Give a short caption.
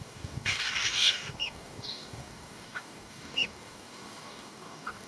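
Common blackbird calls.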